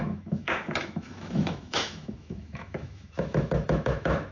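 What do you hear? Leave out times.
A series of clinks and taps of a spoon and measuring cup against a mixing bowl.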